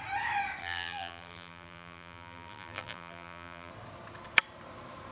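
A rooster crows once, a call of about a second at the start. Then a knife knocks a few times on a wooden chopping board, twice close together about three seconds in and once sharply, the loudest sound, near the end.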